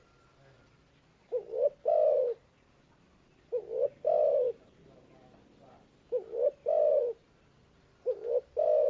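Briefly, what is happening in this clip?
Spotted dove (tekukur) cooing.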